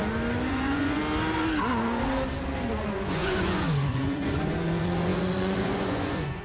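BMW boxer-twin motorcycle engine revving hard through the gears, its pitch climbing and dropping several times before a long steady climb near the end.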